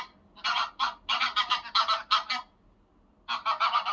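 Greylag geese honking: a quick run of loud honks, a pause of about a second, then another burst of honks near the end.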